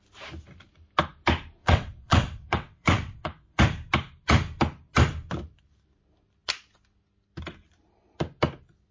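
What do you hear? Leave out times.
Angle grinder with a cut-off disc cutting into a seized Makita drill chuck with a steady whine.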